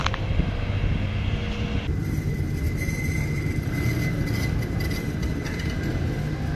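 Low steady rumble of a tram on street track. The sound changes abruptly about two seconds in, where a steady high whine joins the rumble as the tram approaches.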